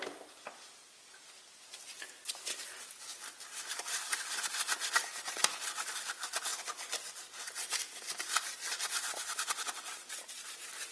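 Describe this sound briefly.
A wet bristle wheel brush scrubbing a soapy alloy wheel: irregular swishing, rubbing strokes through the foam.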